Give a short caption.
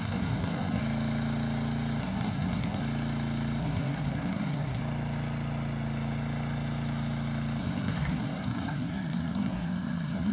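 Tracmaster 740 two-wheel tractor's engine running steadily, driving a power harrow through the soil.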